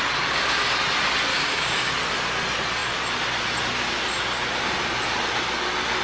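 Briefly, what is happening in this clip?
HO scale model trains running on the layout.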